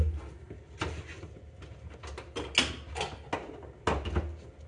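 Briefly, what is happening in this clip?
Handling knocks and clicks as a power adapter's cord is laid out and plugged into a TSI PortaCount Plus respirator fit tester.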